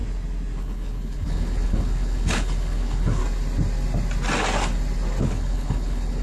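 Snow shovel scraping and scooping snow off a driveway: a few short scrapes and knocks, with one longer, louder scrape about four and a half seconds in.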